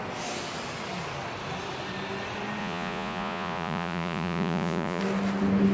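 Road traffic passing close by: vehicle engines running, with a steady low hum that grows louder toward the end and a brief hiss about half a second in.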